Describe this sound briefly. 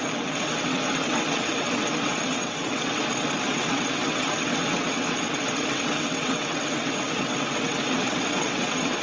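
Atlas-built Craftsman metal lathe running steadily under a turning cut, its motor and gearing giving an even mechanical hum while the tool travels along a bar held between centres.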